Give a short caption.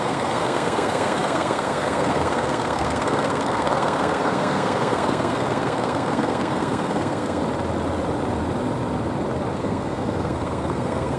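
Fishing boat engine running steadily, mixed with the wash of waves breaking in the channel.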